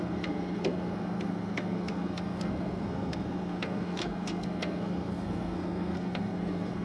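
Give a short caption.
Diesel engine idling steadily, with scattered sharp ticks and clicks over it.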